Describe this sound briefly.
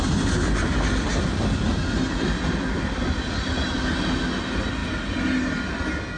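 Freight train of gondola cars rolling past close by, the steel wheels rumbling and clicking over the rail joints.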